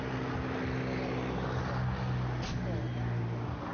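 A vehicle engine running at a steady idle, its pitch dropping slightly about two and a half seconds in, with a brief sharp click at the same moment.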